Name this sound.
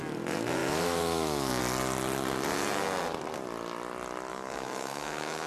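motorcycle engine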